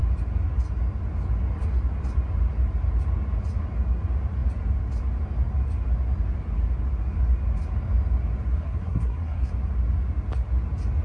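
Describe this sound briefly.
Steady low rumble inside a container ship's bridge at sea, with faint, irregular ticking above it.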